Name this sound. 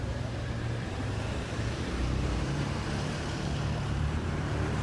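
turboprop aircraft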